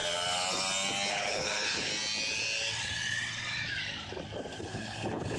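A stream of motorcycles riding past one after another, their engines' pitch rising and falling as each bike goes by.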